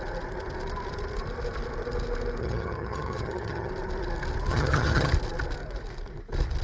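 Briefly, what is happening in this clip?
Brushless electric motor of a Redcat Volcano RC truck whining under load as it pulls a weighted cart, the whine wavering slightly in pitch over a steady low rumble.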